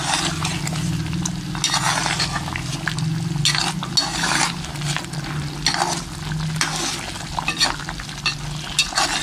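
A slotted metal spoon stirring mutton and yogurt gravy in a metal pot, with repeated swishes and sharp clinks against the pot, the loudest about three and a half seconds in. The gravy sizzles over a steady low hum.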